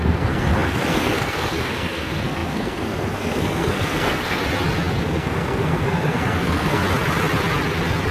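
Steady noise of a large helicopter hovering low over the sea while its underslung bucket takes on water, mixed with surf and wind buffeting the microphone.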